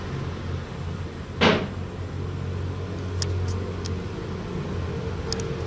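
A steady low mechanical hum, with one short loud whoosh about one and a half seconds in and a few faint ticks a couple of seconds later.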